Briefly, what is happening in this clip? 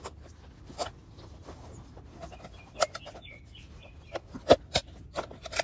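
Hand shears snipping through the hard plastic of a Coke bottle's base.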